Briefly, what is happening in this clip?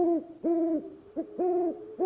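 Owls hooting: bursts of quick hoots.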